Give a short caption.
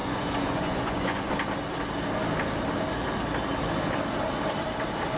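Vehicle engine running and tyre and road noise heard from inside the cab, with scattered rattles and creaks from the interior.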